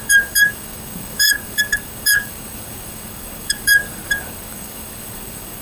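Marker tip squeaking on a glass lightboard while writing: about a dozen short, high squeaks in quick clusters, each stroke of the letters giving one.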